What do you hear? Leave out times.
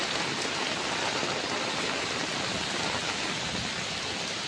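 Heavy rain pouring down steadily on pavement and foliage, a dense unbroken hiss with no let-up.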